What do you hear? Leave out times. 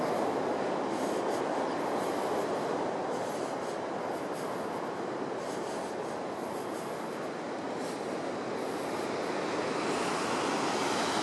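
Heavy ocean surf breaking against coastal rocks.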